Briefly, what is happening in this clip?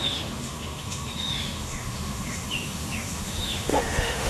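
Birds chirping over and over, faint, over outdoor background noise with a faint steady high hum.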